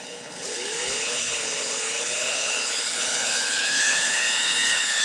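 Dremel rotary tool motor whining as it spins a baitcast reel spool, whose end is being polished against rouge-loaded leather. The whine rises in pitch about half a second in and dips briefly. It then climbs slowly and winds down sharply near the end.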